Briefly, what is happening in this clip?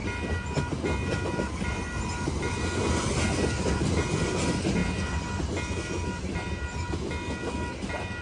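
Loaded coal hopper cars of a long freight train rolling past: steady wheel-on-rail rumble with the clack of wheels over rail joints.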